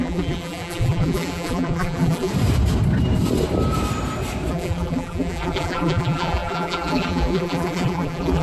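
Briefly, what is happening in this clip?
Freight train of autorack cars rolling past: steel wheels rumbling on the rails with a clickety-clack of wheels over rail joints.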